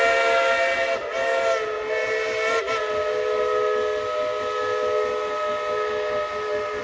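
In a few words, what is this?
steam whistle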